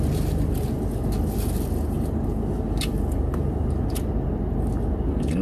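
Steady low rumble inside a car cabin, with a few light clicks of a metal spoon against a food container a little past the middle.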